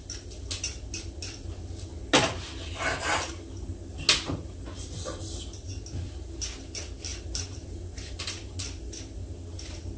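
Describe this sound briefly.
Steel plane iron and its honing guide handled on sharpening plates: scattered light clicks and taps of metal on the plate.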